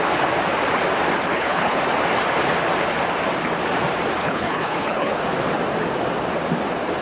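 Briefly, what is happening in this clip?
Steady rush of churning wastewater from aerated sequencing batch reactor basins and a turbulent inflow chamber.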